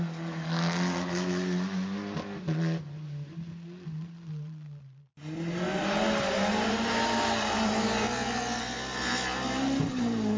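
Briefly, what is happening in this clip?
Rally car engines revving hard as the cars pass at speed, in three short clips cut one after another; the pitch climbs and drops with each gear change. The sound stops abruptly at each cut.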